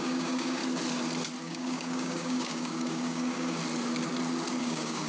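Greenworks Twin Force 40 V cordless mower running at a steady hum, its two battery-driven blades cutting and vacuuming up a thick layer of fallen leaves into the bag, with a faint crackle of debris over the motor tone.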